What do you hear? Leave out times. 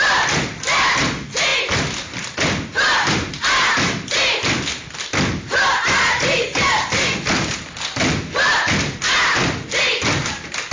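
Step team stomping in unison on a hard floor.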